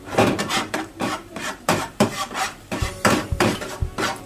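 Spatula scraping and knocking against a nonstick frying pan while scrambling eggs, in quick, irregular strokes, about four a second.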